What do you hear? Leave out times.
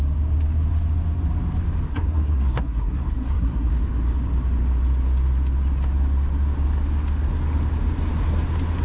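Volkswagen Kombi driving at highway speed, heard from inside the cab.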